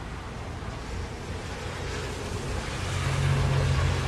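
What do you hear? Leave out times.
Steady hiss of heavy rain over traffic on a wet road.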